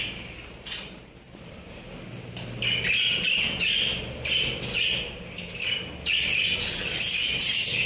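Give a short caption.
A flock of caged budgerigars chattering.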